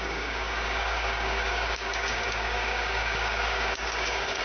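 Small-bore .22 biathlon rifle fired in the standing position: two sharp cracks about two seconds apart, with fainter shot clicks near them, over a steady background din from the range.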